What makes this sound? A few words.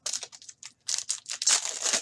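card pack wrapper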